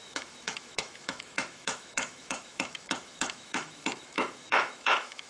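Claw hammer tapping a plastic anchor into a drilled hole in a concrete block wall, about three light strikes a second with a short ring on each. The last two strikes are the hardest, and the tapping stops about four and a half seconds in, with the anchor driven home.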